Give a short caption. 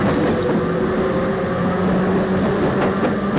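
Eizan Electric Railway train with nose-suspended traction motors, running and accelerating: the motor and gear whine climbs slowly in pitch over a steady rumble of wheels on rails.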